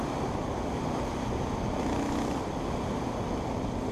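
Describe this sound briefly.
Motorcycle engine running while riding at speed on a gravel road.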